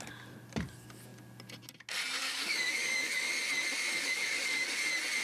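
Battery-powered auto-feed electric pencil sharpener starting about two seconds in and running steadily with a thin whine as it grinds a coloured pencil. A light knock comes about a second in, before the motor starts.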